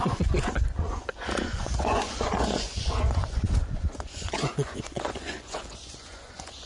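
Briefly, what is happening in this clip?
A dog and footsteps moving through snow, crunching unevenly.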